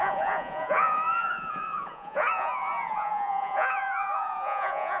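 A pack of sled dogs howling together: many long, overlapping howls at different pitches, gliding up and down, with a brief lull about two seconds in.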